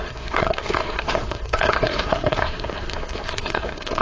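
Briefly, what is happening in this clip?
Reformed gym chalk being broken apart and squeezed by hand: dry crunching, crumbling and crackling of soft powdery chalk, with scattered sharp snaps.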